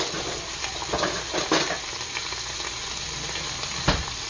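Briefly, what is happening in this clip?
Beef cubes, onion and garlic sizzling in hot olive oil in a stainless steel pot, a steady frying hiss. Several sharp clicks and knocks come through it.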